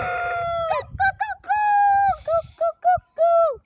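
Rooster crowing: a long held crow that ends about a second in, followed by a run of short notes broken by two more long held notes, the last falling away near the end.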